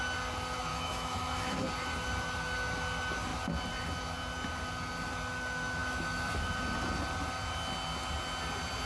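Small portable electric air pump running steadily with a hum, inflating an inflatable kayak. A single knock about three and a half seconds in.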